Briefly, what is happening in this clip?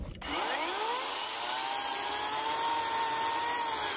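A low rumble and a couple of knocks.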